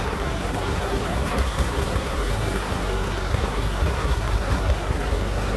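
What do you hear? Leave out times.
Single-cylinder diesel engines of công nông farm trucks running steadily and loudly, with a constant low throb.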